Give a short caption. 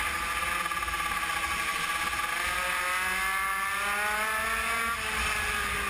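GRC RR BZM super mini moto engine revving on a racing lap.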